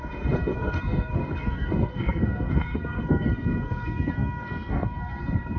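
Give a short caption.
Low, uneven rumble of an approaching train.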